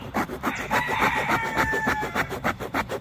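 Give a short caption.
A bare hacksaw blade, held in the hand, sawing into a small block of wood in quick short strokes, with brief pauses between runs.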